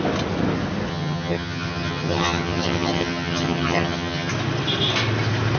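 Water sloshing and splashing as a peeled fruit is rinsed in a plastic strainer basket inside a stainless steel bowl of water, with a few light knocks.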